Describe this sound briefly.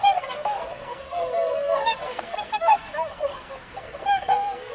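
A flock of whooper swans calling: many overlapping calls from many birds at once, going on without a break, some louder than others.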